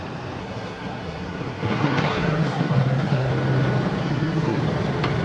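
Low steady rumble inside a car cabin. About one and a half seconds in, a louder, steady vehicle rumble with a low hum begins, with a faint whine for a couple of seconds. One sharp click near the end.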